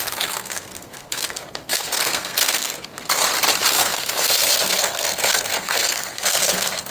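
Sheet of parchment (baking) paper being crumpled and crinkled in the hands, an uneven crackling rustle, then pressed and smoothed onto the base of a tart pan near the end.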